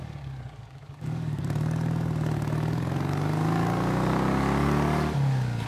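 Cruiser motorcycle engine revving. Its pitch climbs steadily for about four seconds, then drops near the end.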